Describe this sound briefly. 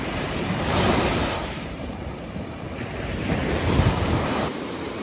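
Ocean surf.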